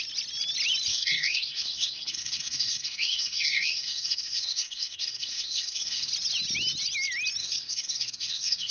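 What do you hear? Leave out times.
Bird-lure recording of a noisy mixed chorus of many wild birds, a dense steady chatter of chirps and tweets.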